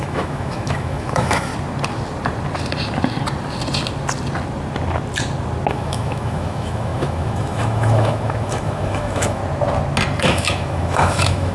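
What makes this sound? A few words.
ice chewing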